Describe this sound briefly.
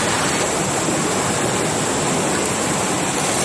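Steady rush of running water from a stream.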